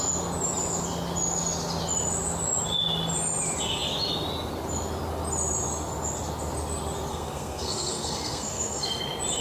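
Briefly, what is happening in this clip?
Songbirds chirping and trilling.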